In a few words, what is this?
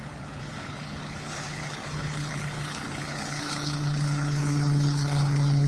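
airplane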